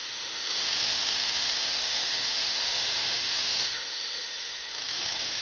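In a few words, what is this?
power tool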